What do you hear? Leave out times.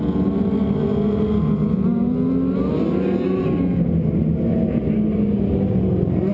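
Several winged outlaw dirt-track race cars running hot laps together, their engines overlapping. Each engine's pitch repeatedly climbs as the car accelerates off the turn and falls away as it passes, and the sound never lets up.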